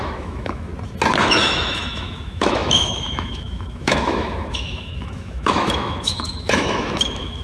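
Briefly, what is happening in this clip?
Tennis rally on an indoor hard court.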